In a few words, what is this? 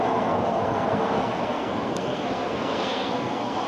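jet engine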